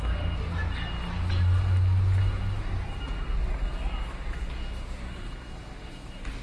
Walking in the temple, Traffic Sound, Small towns
7 September 2014, ~11:00